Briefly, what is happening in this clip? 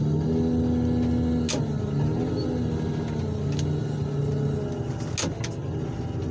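Heavy equipment's engine running under hydraulic load as the boom and attachment are swung and lowered over a scrap car. Its pitch rises and falls with the work, and there are a few sharp metal knocks.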